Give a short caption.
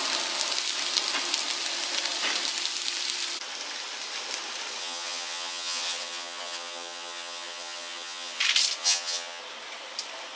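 Broth with leeks simmering in a saucepan: a steady crackle of small bubbles.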